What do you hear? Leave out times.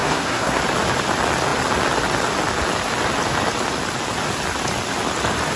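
Heavy rain falling steadily.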